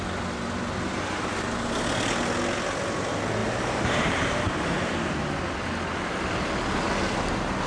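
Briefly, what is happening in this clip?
Honda CBR1000RR's inline-four engine idling steadily through a Moriwaki aftermarket exhaust.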